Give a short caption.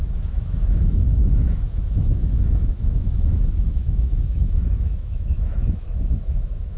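Wind buffeting the microphone.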